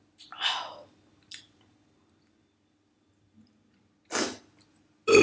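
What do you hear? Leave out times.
A woman burping several times.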